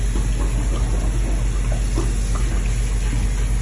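Steady hiss with a few faint, light clicks as the small metal parts of a flower-link watch bracelet are handled and fitted to the watch case.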